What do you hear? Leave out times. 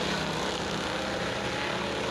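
Several dirt-track stock car engines running hard around the oval, a dense steady engine noise whose pitch wavers up and down as the cars lap.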